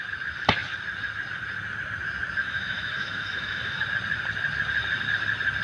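Night insect chorus: a steady high buzz, joined about two and a half seconds in by a second, higher pulsing trill. A single sharp click just under a second in.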